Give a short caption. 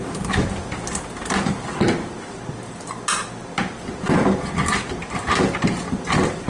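Metal spoon clinking and scraping against a stainless measuring cup while solid coconut oil is scooped from a bucket and scraped into a crockpot: a run of irregular sharp clinks.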